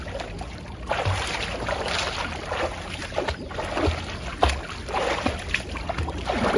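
Front-crawl swimming in a pool: repeated splashes and sloshing water from the arm strokes and kicks, surging about once a second.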